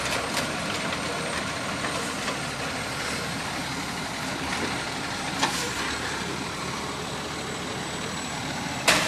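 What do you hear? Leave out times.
Diesel engine of a garbage truck running steadily as the truck stops at the curb and its lift arm empties a yard-waste cart.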